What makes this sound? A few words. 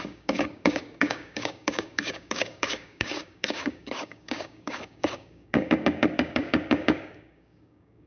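wooden spoon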